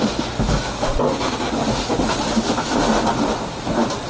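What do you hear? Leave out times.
Scattered rustles, clicks and light knocks of unboxed items and packaging being handled, over a steady hiss.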